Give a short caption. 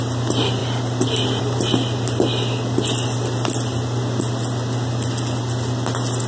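A cat playing with a toy mouse on a cord on carpet: scattered soft taps, thumps and scuffs as it rolls, grabs and kicks at the toy, over a steady low hum.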